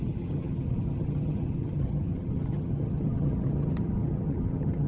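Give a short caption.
Steady low rumble of cabin noise inside a jet airliner: engines and airflow.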